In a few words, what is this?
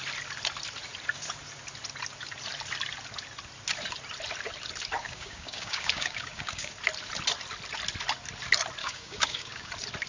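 water splashing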